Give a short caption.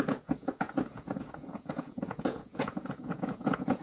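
Plastic seat of a children's ride-on toy car being pressed into place and screwed down with a hand screwdriver: a dense, irregular run of small clicks and rattles of plastic and metal.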